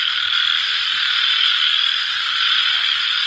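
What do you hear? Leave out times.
Dense night chorus of frogs croaking, steady throughout, with three momentary dropouts.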